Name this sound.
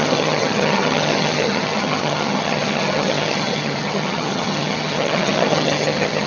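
freight train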